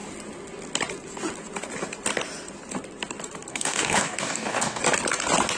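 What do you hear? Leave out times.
Plastic dog-chew pouch crinkling and rustling as a hand reaches in and handles it.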